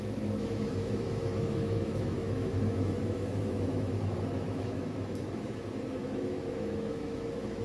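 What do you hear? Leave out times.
2020 Detroit Diesel DD16 inline-six diesel running steadily on a test run.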